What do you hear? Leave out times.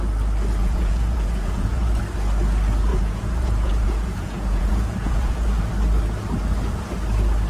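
Wind buffeting the microphone aboard a motorboat under way, gusting and easing, over the steady rush of the boat running through the water.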